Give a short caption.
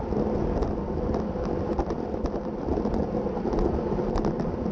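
Wind rushing over the microphone of a bicycle-mounted camera at racing speed: a dense, steady low rumble, with small scattered clicks and rattles through it.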